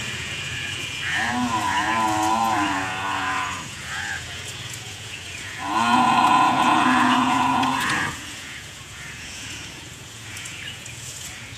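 Cattle mooing: two long calls, the first wavering in pitch, the second steadier and louder about five and a half seconds in, over a steady low hum.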